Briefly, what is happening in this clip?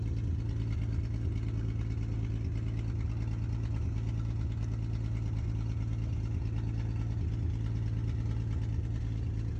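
1950 Studebaker fire truck's engine idling steadily, a low, even running sound with no revving.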